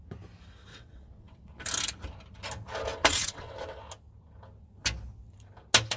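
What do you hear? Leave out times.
Stainless steel tie-down hardware being handled and fitted to an aluminium drawer pan: scattered metallic rattles and clinks.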